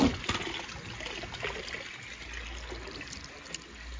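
Water splashing in a shallow plastic tub around a small die-cast toy car, one short burst of under a second at the start.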